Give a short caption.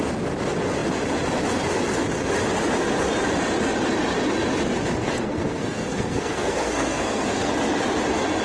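Freight train passing close by: a steady rumble of covered hopper and tank cars rolling on the rails, with wheels clicking over rail joints.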